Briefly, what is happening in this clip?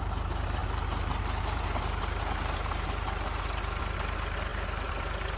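Powertrac Euro 45 tractor's diesel engine running steadily while pulling a puddler and leveler blade through flooded paddy mud, with a dense hiss of churning water and mud over the engine's even low pulse.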